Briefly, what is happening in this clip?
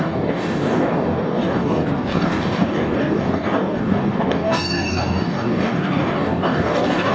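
Freight train of empty covered cement hoppers rolling past, wheels clicking over the rail joints.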